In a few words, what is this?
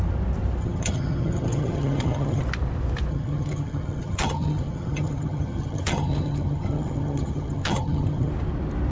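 hammer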